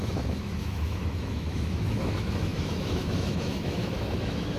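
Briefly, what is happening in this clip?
CN freight train's cars rolling steadily past: a continuous low rumble with the clickety-clack of wheels over rail joints.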